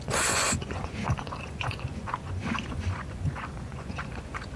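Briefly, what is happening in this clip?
Close-miked eating sounds: chewy noodles and rice cakes in a sticky sauce being slurped in several short loud bursts, with wet chewing and mouth clicks in between.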